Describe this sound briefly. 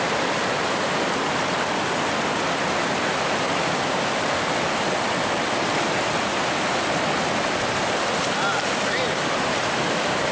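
Steady rushing of a shallow river over rock shoals, with whitewater pouring past an old concrete dam: an even, unbroken roar of moving water.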